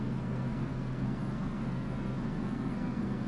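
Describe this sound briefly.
Steady low hum of walk-in cooler refrigeration equipment, with a few light clicks and taps of eggs and pulp egg cartons being handled.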